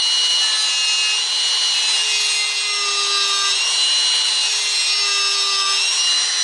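Dremel rotary tool running at high speed with a small sanding bit, sanding along the edge of a wooden workpiece: a steady high-pitched whine with the rasp of wood, its pitch sagging slightly now and then under load. It starts winding down at the very end.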